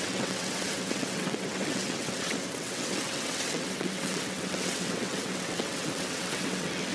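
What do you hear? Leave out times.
Boat engine droning steadily under the rush of the churning wake, with wind buffeting the microphone.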